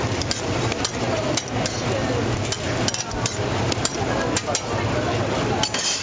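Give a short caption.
Metal tongs clicking and scraping on a flat-top griddle as hotteok are moved and turned, over the steady sizzle of the griddle.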